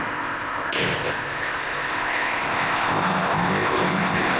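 A single sharp metal clink about a second in as a new ball joint is fitted to the front hub carrier, followed by a steady low hum that grows louder over the last two seconds.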